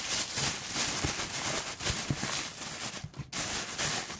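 Plastic bags rustling and crinkling as hands handle them, in dense irregular crackles.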